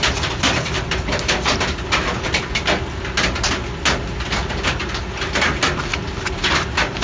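Irregular light clicks and rubbing of metal tools and a shop rag, as a tap and a small metal bar clamped in a bench vise are wiped clean, over a low steady hum.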